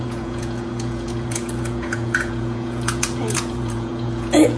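Light scattered clicks and taps of eggshell and fingers against a stainless steel mixing bowl as an egg is broken into cookie dough, over a steady low hum.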